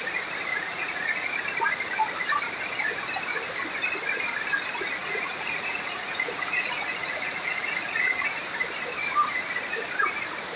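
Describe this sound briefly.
River rapids rushing over rock ledges, a steady wash of water noise, with many short, high squeals scattered over it and a few louder ones.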